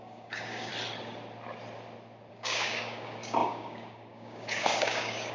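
Ice skates scraping and carving the ice in three sharp hissing strokes, with a single sharp clack a little past halfway, over a steady low arena hum.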